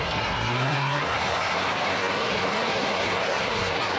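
Off-road Jeep's engine revving up briefly about a second in, then holding a steady pitch as the truck pulls through a muddy ditch.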